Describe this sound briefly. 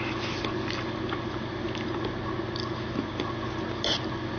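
Spaghetti being eaten with a fork from a wooden plate: chewing, and the fork clicking against the plate now and then.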